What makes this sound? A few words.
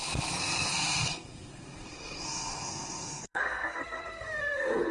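dog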